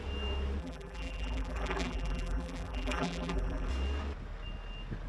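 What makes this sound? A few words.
reversing alarm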